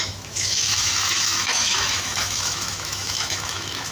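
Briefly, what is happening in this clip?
Egg and shawarma filling sizzling on a hot flat cast-iron griddle: a soft, steady frying hiss.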